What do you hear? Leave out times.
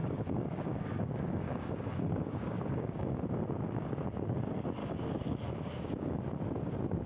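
Steady wind rumble on the microphone, mixed with road and engine noise from a moving vehicle following close behind an intercity bus.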